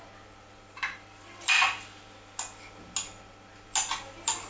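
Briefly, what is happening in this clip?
Table knife and fork clinking and scraping against a ceramic plate while cutting and mashing boiled potato: scattered sharp clicks.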